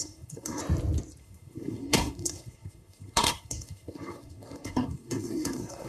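Bone-in chicken pieces being put into a pot of cooked masala: soft, wet plops and drips, with three sharp knocks of utensil on pot.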